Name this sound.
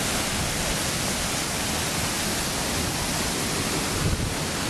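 waterfall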